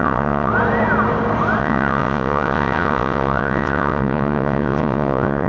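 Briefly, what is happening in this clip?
A siren wailing.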